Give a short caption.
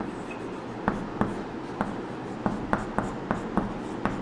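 Chalk writing on a blackboard: a run of short, irregular taps and light scratches as the letters are formed.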